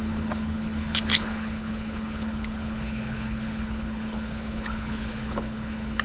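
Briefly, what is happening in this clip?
A few light metal clinks from hand work on engine parts, over a steady low mechanical rumble.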